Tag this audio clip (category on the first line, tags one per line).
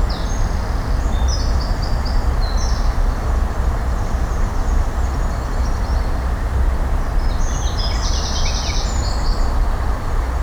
Soundscapes > Nature
nature
soundscape
natural-soundscape
phenological-recording
field-recording
alice-holt-forest
raspberry-pi
meadow